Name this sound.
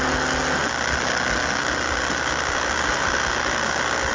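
motorcycle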